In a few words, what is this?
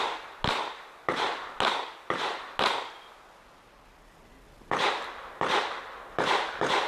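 pistol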